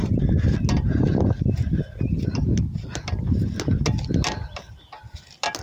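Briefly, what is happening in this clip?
Handling noise from a phone carried while walking.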